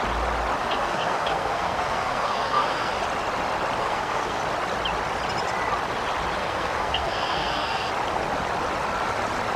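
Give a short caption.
Steady outdoor rushing noise at a nest microphone, with faint high bird chirps and short calls a few times.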